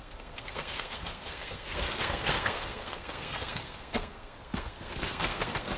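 Footsteps in snow, with the rustle of a tarp being handled and adjusted on its poles.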